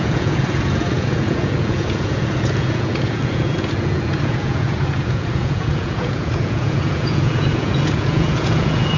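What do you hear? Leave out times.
Steady street ambience: a low, continuous rumble of road traffic and engines, with a few faint clicks.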